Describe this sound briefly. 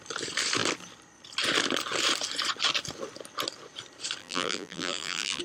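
Crinkling and rustling of a bag of sanded grout as a hand and scoop dig into the dry powder, in irregular bursts with a few sharp knocks.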